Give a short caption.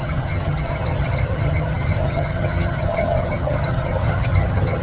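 Insects chirping in a fast, steady, pulsing high trill, over a continuous low rumble.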